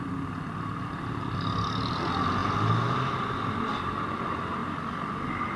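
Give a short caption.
Steady engine and road noise of a motorcycle riding in city traffic, swelling a couple of times.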